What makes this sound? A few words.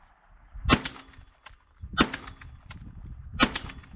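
pistol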